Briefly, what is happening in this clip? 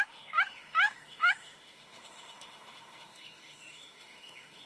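A hand-held turkey call squeaked in a run of about a dozen quick, evenly spaced yelps imitating a hen turkey's call.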